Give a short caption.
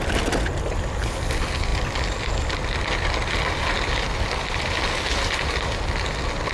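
Bicycle tyres rolling over a gravel trail, a steady crunch full of small crackles from the stones, with a low wind rumble on the microphone.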